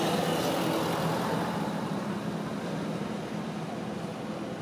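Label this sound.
vehicle engine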